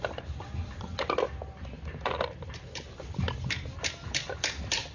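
Irregular sharp taps and clicks from wooden boxes and small brass fittings being worked by hand, coming faster near the end, over a low steady rumble.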